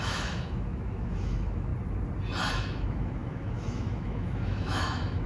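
A woman's breathing in time with a leg-lift exercise: three strong, hissing breaths about two and a half seconds apart, with fainter breaths between, over a faint steady low hum.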